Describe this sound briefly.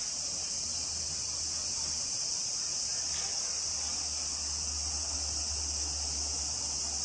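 A steady, high-pitched chorus of insects chirring without a break.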